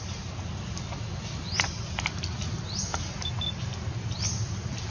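Outdoor forest ambience: a short, high call that sweeps upward and then levels off repeats about every second and a half, with scattered light clicks and ticks over a low steady rumble.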